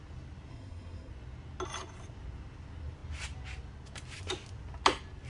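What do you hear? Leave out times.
Metal tools and CVT parts of a Honda Vario 110 clinking and knocking as the rear clutch and driven pulley are worked loose with a holder bar and wrench: scattered clicks and clanks.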